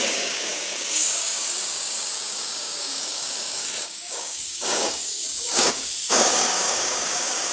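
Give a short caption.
Vacuum cleaner running, air rushing into the hose nozzle as a steady hiss. The hiss dips and surges several times while the cat grabs and bites at the nozzle.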